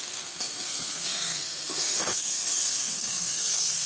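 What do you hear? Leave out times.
Grated carrot, beetroot and peas sizzling as they are lightly sautéed in hot oil in a pan, stirred with a metal spatula. Scattered clicks and scrapes of the spatula on the pan sound over the steady hiss.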